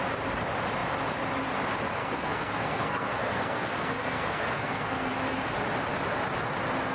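LiuGong hydraulic mining excavator's diesel engine running hard as it digs and swings its bucket. The noise is a steady heavy machine din, with a pitched hum that comes and goes.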